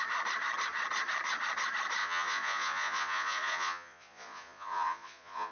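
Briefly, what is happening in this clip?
Hacksaw blade cutting through the side of a wooden box in fast back-and-forth rasping strokes.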